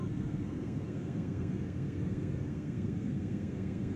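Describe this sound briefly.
Cabin noise inside an Airbus A320-family jet airliner in flight: a steady, even drone of the turbofan engines and airflow, strongest in the low range with a constant hum.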